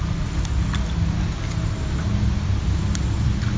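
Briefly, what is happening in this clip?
Metal tongs picking up and setting down small lumps of charcoal in a metal grill tray, giving a few scattered light clicks and clinks, over a steady low rumble.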